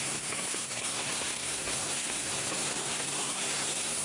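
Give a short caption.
Steady hiss of rain falling on wet pavement.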